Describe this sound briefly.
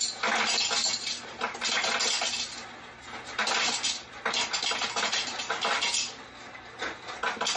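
Ice cubes clattering down from a refrigerator door ice dispenser into a glass pitcher, in several runs of rattling clinks with short pauses between them.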